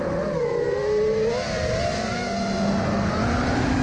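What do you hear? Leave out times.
Electric motors and propellers of a 5-inch FPV freestyle quadcopter (iFlight Nazgul Evoque F5) whining, the pitch rising and falling continuously with the throttle.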